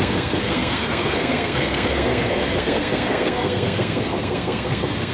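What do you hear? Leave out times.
Freight train of railway tank cars rolling past, steel wheels running on the rails.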